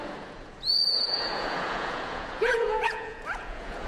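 A gundog whistle blown in one steady high blast about a second in, over background hall noise, followed in the second half by a few short yelps from an excited dog.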